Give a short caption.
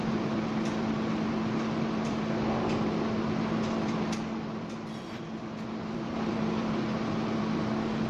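TIG welding arc on a stainless steel pipe joint.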